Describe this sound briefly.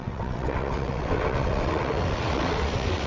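Hiroshima street tram passing close by on street-embedded rails.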